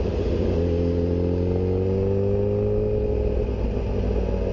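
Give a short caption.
Sport bike engine through an aftermarket SC-Project exhaust, heard while riding, its pitch rising and falling with the throttle.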